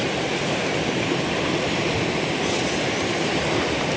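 Steady rushing of flowing river water, an even, continuous noise.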